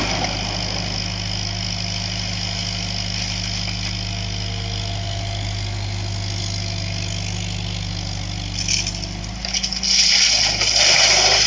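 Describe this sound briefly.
JCB 8050 mini excavator's diesel engine running steadily as it works its hydraulics, with bursts of scraping and clattering as the bucket digs and tips soil and stones into the metal trailer.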